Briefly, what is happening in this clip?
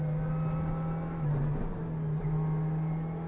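Škoda Octavia WRC rally car's turbocharged four-cylinder engine heard from inside the cockpit, pulling hard at high revs. The pitch climbs through each gear and drops at each of several quick gear changes.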